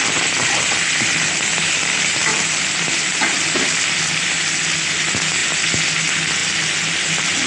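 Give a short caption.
Potato pieces and drumsticks sizzling steadily as they fry in oil in a metal wok, with a few light clicks of them being stirred.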